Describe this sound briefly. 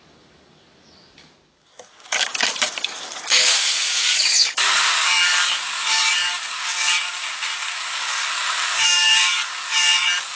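Electric disc sander running while the corner of a hardwood board is pressed against it and ground to a rounded shape, a loud steady grinding with a motor hum under it.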